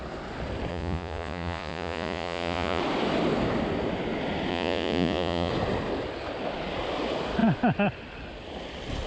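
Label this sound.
waves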